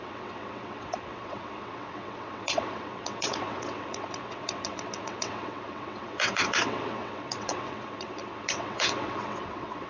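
Computer keyboard typing: scattered keystrokes, a run of soft quick taps, then louder clacks in a quick group of three and a pair near the end, over a faint steady hum.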